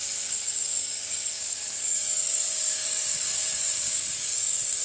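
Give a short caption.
HK 450 T-Rex clone electric RC helicopter in flight: a loud, steady high-pitched whine from the motor, gears and spinning rotor.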